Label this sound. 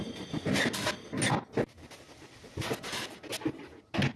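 cabinet panel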